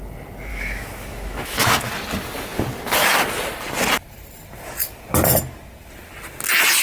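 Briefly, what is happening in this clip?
Close-up handling sounds of craft materials: several short rustling swishes as twine and a piece of black material are pulled and handled.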